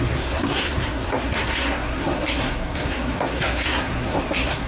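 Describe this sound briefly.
Footsteps climbing stone spiral stairs.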